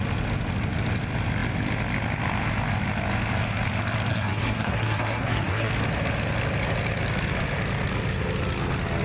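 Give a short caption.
Propeller aircraft taxiing at low power: North American Harvard trainers' nine-cylinder Pratt & Whitney R-1340 radial engines running with a steady, deep drone.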